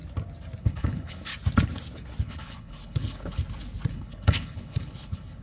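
Basketball bouncing on an outdoor hard court mixed with players' running footsteps: a string of irregular dull thumps, a few sharper ones standing out.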